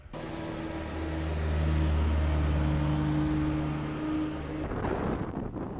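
A motor vehicle passing the bicycle on the road: a steady low engine drone that builds, then a short rush of tyre and air noise as it goes by about four and a half seconds in, fading out near the end.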